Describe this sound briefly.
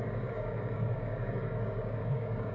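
Seven Marine 557 supercharged V8 outboard idling steadily.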